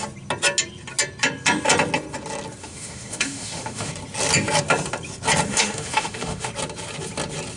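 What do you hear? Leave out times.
Socket ratchet wrench clicking in repeated strokes, backing out the rusty hex-head bolt that holds a gas furnace's ceramic spark igniter bracket.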